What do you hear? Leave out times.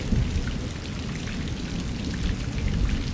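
Thunderstorm.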